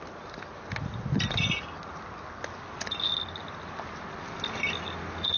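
Small falconry bells on Harris's hawks jingling in brief, scattered tinkles as the birds tug and tear at a pheasant kill. The loudest ring comes near the end, and a soft knock comes about a second in.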